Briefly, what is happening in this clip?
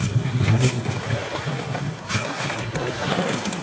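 Water rushing and splashing along the hull of a plastic sit-on-top fishing kayak as it is towed at speed by a hooked striped marlin, with occasional sharper splashes and wind on the microphone.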